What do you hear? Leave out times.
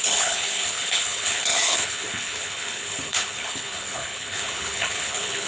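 Food sizzling as it fries in a steel kadai, with a metal spatula scraping and knocking against the pan in quick, irregular strokes.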